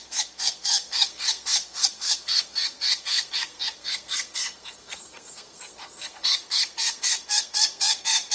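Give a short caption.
European green woodpecker nestlings begging from the nest hole as a parent feeds them.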